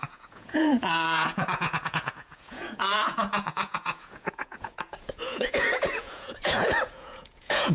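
A man laughing loudly in several long fits of rapid, chopped ha-ha-ha. The fits grow shorter and weaker near the end.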